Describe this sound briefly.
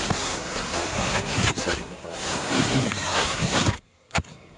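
Rough, noisy playback of a leaked conversation recording: steady hiss and rustling with scattered knocks and muffled voices in places.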